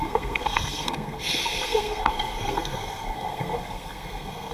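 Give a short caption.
Scuba diver breathing through a regulator underwater.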